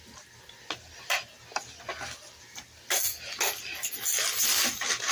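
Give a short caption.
A few light clicks.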